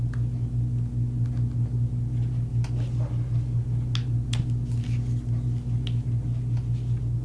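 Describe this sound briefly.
An iPhone being pressed into a silicone case: scattered small clicks and soft rubbing as the phone is handled and seated, over a steady low hum.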